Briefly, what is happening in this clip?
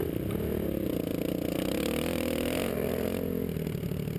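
Honda dirt bike engine running hard, heard on board, its pitch rising and falling constantly as the rider accelerates, shifts and backs off through the course.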